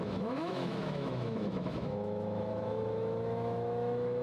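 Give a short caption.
Ferrari F40's twin-turbo V8, fitted with a custom titanium exhaust, heard from inside the cabin while driving.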